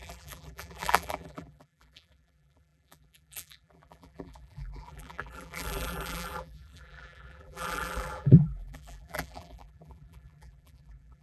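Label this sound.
perfume spray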